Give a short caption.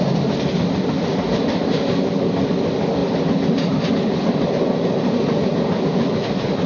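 Steady, loud running noise of a train at speed, heard from on board, with occasional clacks from the wheels and track.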